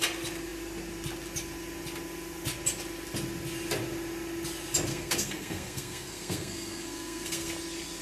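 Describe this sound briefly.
Single-station premade-pouch packing machine running.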